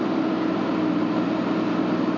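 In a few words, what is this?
backhoe loader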